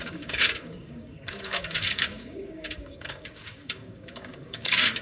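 Doves cooing in the background while raisins are scooped by hand in a metal bowl, making several short rustling bursts, the loudest about half a second in and near the end.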